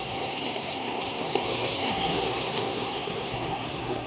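Shredded cabbage and carrots sautéing in a frying pan, a steady sizzle.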